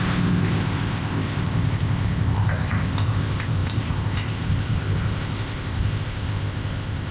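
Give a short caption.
Steady low rumble of street traffic.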